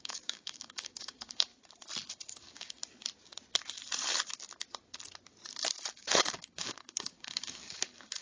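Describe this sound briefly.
Foil trading-card pack wrapper crinkling and tearing as it is ripped open by hand.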